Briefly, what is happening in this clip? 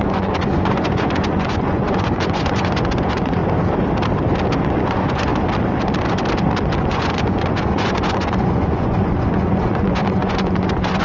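Motorcycle running at speed, engine hum steady under heavy wind buffeting on the microphone.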